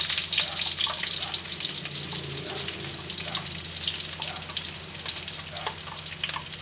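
Sliced shallots sizzling and crackling in hot cooking oil in a wok, frying over moderate heat so they brown slowly. A steady low hum runs underneath.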